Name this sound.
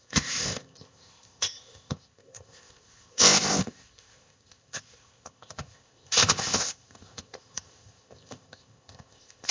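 power drill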